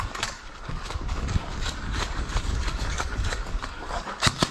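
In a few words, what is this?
airsoft gun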